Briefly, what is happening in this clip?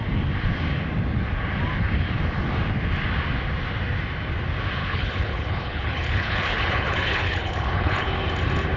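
Jet aircraft engines running close by.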